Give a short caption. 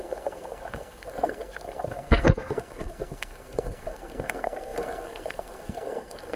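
Muffled underwater water noise heard through a submerged camera's waterproof housing: steady bubbling and gurgling, broken by a few dull knocks.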